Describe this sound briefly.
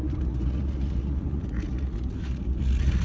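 Car cabin noise while driving: a steady low road-and-engine rumble.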